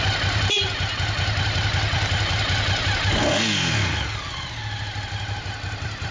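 Ducati GT1000's air-cooled 992 cc L-twin idling steadily through its stock exhaust, then switched off about three and a half seconds in, the revs falling away as the engine stops.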